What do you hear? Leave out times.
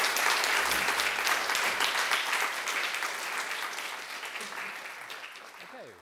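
Audience applauding: a dense clatter of many hands clapping at once.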